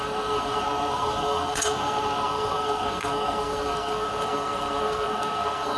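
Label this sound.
hum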